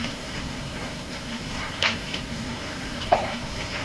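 Pen writing on paper: faint, short scratching strokes in an uneven rhythm, a couple of them louder taps and scrapes.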